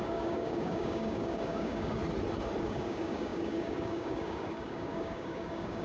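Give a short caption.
Electric rack-railway train of the Wengernalpbahn running steadily, heard from aboard.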